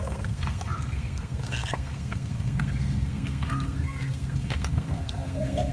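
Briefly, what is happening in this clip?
An 18-inch Sorbo squeegee's rubber blade drawn across wet, soapy window glass, giving short intermittent squeaks over a steady low hum.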